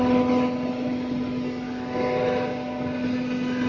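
CNC wood router's spindle motor running at a steady speed, a constant pitched drone over a rushing noise of the cut.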